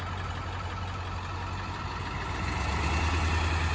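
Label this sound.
diesel truck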